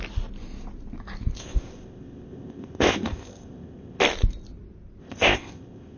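Small dog giving short, sharp play barks while play-fighting: one at the start, then three more about a second apart from about two and a half seconds in, each dropping a little in pitch, with blanket rustling between them.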